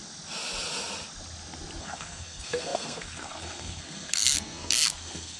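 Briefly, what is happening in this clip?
Creek water running steadily, with several short bursts of splashing as a hooked walleye is brought in through shallow water.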